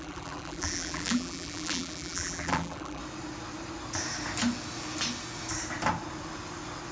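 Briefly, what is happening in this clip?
Vertical form-fill-seal bagging machine with a piston filler running at 18 bags a minute.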